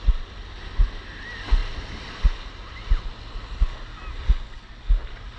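Shallow surf swishing around a wader's legs, with faint voices of other people in the water and a regular dull thump about three times every two seconds.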